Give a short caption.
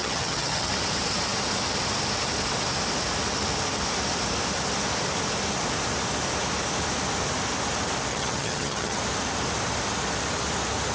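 Shallow, clear creek flowing over a rocky bed and small riffles: a steady rush of running water.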